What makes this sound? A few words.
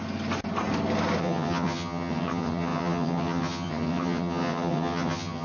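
packing machine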